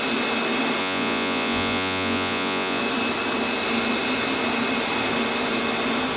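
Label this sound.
welding arc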